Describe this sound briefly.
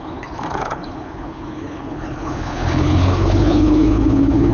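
A passing motor vehicle.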